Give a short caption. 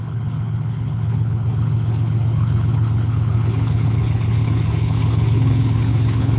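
Pakistan Railways GEU-40 diesel-electric locomotive passing under power at the head of a heavy loaded coal train.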